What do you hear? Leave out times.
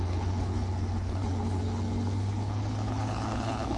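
Motorcycle engine running on the move through mountain bends.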